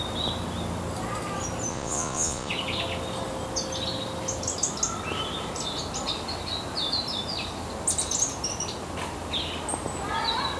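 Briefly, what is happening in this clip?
Several small songbirds chirping and twittering in the trees, many short high calls coming thick and fast, over steady low background noise.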